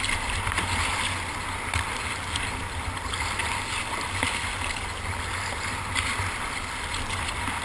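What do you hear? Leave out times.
Kayak paddling on choppy sea: paddle blades dipping and splashing, with water washing against the plastic sit-on-top hull.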